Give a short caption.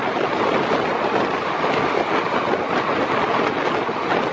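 Steady rushing noise of a double-stack container freight train's wagons and wheels running close alongside, mixed with wind buffeting the microphone from a moving train's open window.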